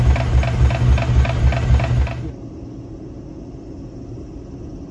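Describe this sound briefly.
Electric block-ice shaving machine running: a steady motor hum with a fast, even scraping rhythm as the spinning blade shaves the ice.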